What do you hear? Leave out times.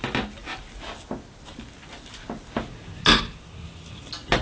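Kitchen handling sounds: plates and a spoon clinking and knocking on a stainless steel counter in scattered single clatters.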